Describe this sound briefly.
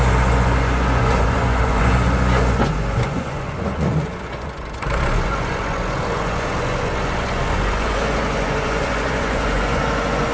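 ITM 285 tractor's diesel engine running as its front loader digs and lifts soil.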